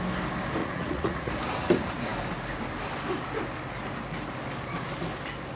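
Footsteps and shuffling of several people coming into a hallway, with a sharp knock about one and a half seconds in, over a steady low rumble.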